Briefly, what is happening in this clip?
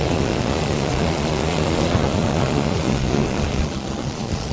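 Small boat's outboard motor running steadily at speed, a constant low hum over the rush of water along the hull and the wake, with wind on the microphone.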